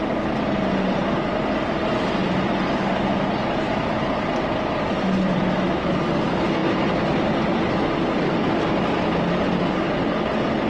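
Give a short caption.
Steady drone of a running engine with a humming tone that wavers slightly in pitch, and a few faint knocks.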